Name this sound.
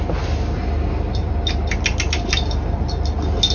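cat toy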